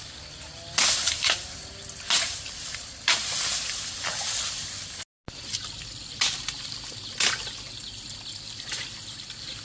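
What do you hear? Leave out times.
Bamboo stems being chopped: about nine sharp cracks, unevenly spaced.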